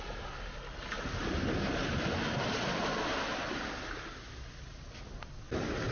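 Sea waves washing onto the beach. The wash swells up about one and a half seconds in, dies back, and swells again near the end.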